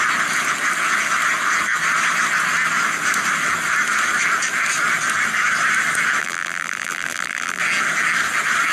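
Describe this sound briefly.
A large flock of domestic ducks quacking all together, hundreds of overlapping calls merging into one continuous chatter that holds steady throughout.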